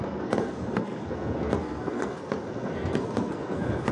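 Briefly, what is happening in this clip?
Aerial fireworks bursting: a quick, uneven string of sharp bangs and crackles over a continuous low rumble.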